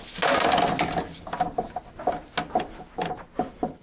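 A large sheet of poster board handled and slid on a desk, then a marker writing on it in short squeaky strokes, several a second.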